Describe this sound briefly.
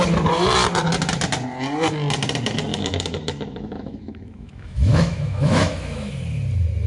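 A convoy of BMW M3 and M4 sports cars driving past at low speed, their engines revving up and down repeatedly.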